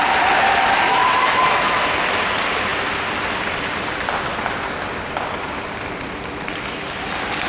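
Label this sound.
audience applause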